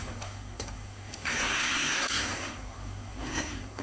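A computer keyboard slid across a wooden desktop: a scraping shuffle lasting about a second, with a sharp clack as it is set down about two seconds in. A few small clicks right at the start come from a PS2 plug being seated in its socket.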